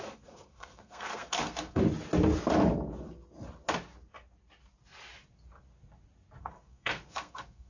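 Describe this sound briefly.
A hollow plastic diesel-heater fuel tank being lifted, tilted and handled on a wooden bench, with a wire scraping and rattling inside it and scattered knocks of the tank.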